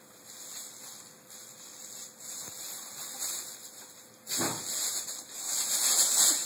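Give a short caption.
Thin plastic shopping bag crinkling and rustling as a ferret burrows into it and drags it across carpet.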